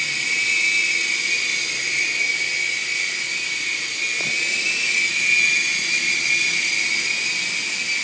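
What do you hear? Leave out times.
Indoor mini RC helicopter's tiny electric rotor motors whining steadily at a high pitch.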